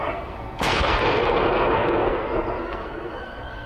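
A single shot from a 105 mm L118 light gun firing a blank salute round, about a second in: a sharp crack followed by a long echoing tail that fades over about two seconds.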